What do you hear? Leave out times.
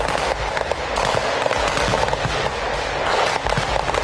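Small-arms gunfire: many irregular shots and short bursts overlapping in a continuous crackle.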